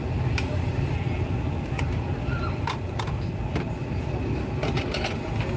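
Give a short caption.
Busy street ambience: a steady low traffic rumble with indistinct voices in the background and scattered sharp clicks and clinks.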